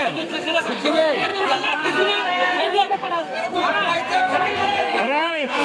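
Many voices talking at once close by: loud, continuous crowd chatter.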